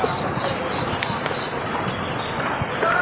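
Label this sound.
rooster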